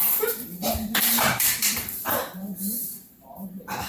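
A dog barking a few times in short, sharp bursts, with a voice underneath.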